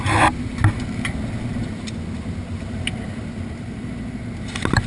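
Handling knocks on a boat: a brief rustle, a sharp knock about a second in, and a quick double knock near the end, over a low steady rumble of wind and water.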